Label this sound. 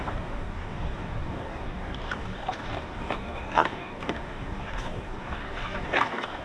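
water splashing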